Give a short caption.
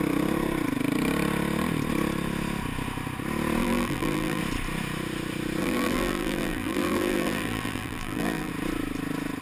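Honda CRF450R single-cylinder four-stroke dirt bike engine under way on a trail, revving up and easing off again and again, with wind on the microphone. A few sharp knocks from the ride stand out above the engine.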